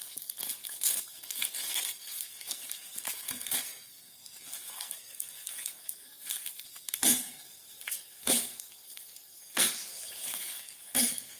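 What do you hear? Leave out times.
Work on a felled sago palm trunk.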